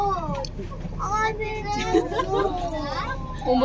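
Young children's high-pitched voices chattering, over a steady low background rumble.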